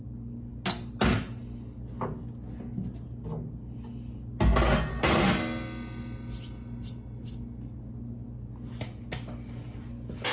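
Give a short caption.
Parts being handled on a benchtop planer's metal bed: light clicks and knocks.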